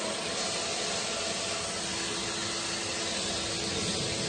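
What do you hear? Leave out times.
Vacuum cleaner switched on, running steadily and loudly with a faint motor whine.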